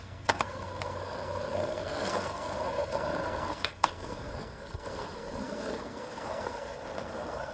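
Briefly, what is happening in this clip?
Skateboard wheels rolling on asphalt, with several sharp clacks of the board popping and landing, its tail and trucks hitting the ground.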